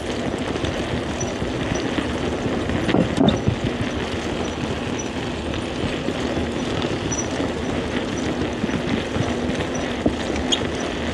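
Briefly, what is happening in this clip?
Bicycle in motion.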